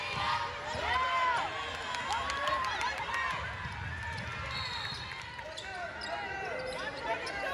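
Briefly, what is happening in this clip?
Basketball shoes squeaking on a hardwood court in quick, repeated chirps as players run and cut, with the ball bouncing on the floor and voices calling out in the hall.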